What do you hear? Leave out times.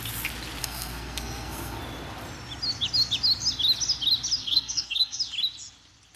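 Songbirds singing in a forest: two quick runs of short, high chirps.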